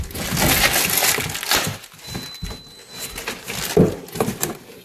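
Cardboard box and packaging rustling and scraping as chair parts are handled inside it, with a sharp knock about four seconds in and a smaller one a little before two seconds.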